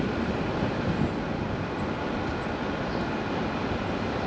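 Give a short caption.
Steady traffic noise with two louder swells as vehicles pass.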